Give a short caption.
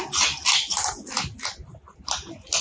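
Domestic rabbit biting and chewing a whole raw apple.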